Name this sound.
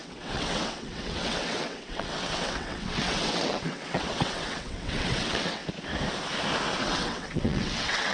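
skis on snow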